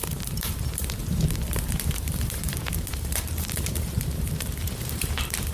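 Small wood fire of sticks and twigs burning, with frequent sharp irregular crackles and pops over a low steady flame noise; one pop under a second in is louder than the rest.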